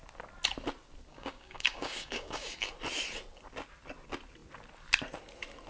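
Close-miked chewing of a crunchy shredded singju salad: irregular crunches and wet mouth clicks, with a few short hissing sounds in the middle.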